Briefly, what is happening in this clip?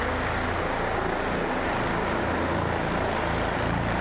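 A news helicopter's rotor and turbine engine running steadily as it flies in and comes down to hover low over the ground; the sound fills out and grows harsher in the higher range as it nears.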